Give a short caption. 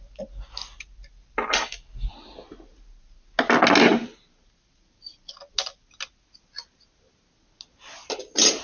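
Sporadic light clicks and clinks of small metal chainsaw clutch parts being handled on a workbench, with two short rustling noises.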